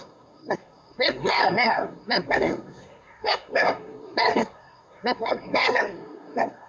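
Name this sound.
puppy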